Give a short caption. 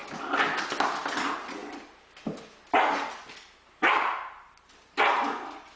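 Small Yorkshire terrier barking.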